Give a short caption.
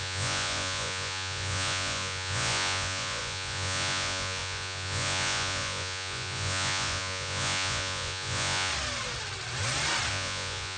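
1980 Porsche 911SC's air-cooled flat-six engine, freshly rebuilt and on its first run, idling steadily.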